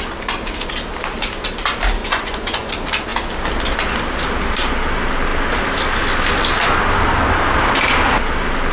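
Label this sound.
bread machine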